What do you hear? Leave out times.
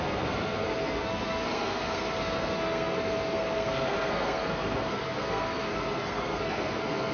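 Crane drive running with a steady whine over a rumbling hum as it carries a transformer into place on the truck.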